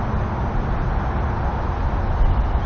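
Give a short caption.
BNSF diesel freight locomotive's engine, a low steady rumble as the train approaches slowly.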